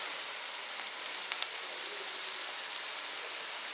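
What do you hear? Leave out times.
Chopped onions sizzling steadily as they fry in oil in a steel kadai.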